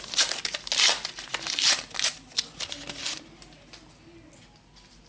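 A foil trading-card booster packet crinkling and tearing as it is pulled open by hand: a rapid run of crackles that stops about three and a half seconds in.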